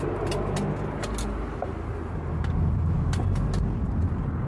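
Wood fire burning in a small metal box stove: scattered sharp crackles and pops over a steady low rumble, with one short ringing note a little under two seconds in.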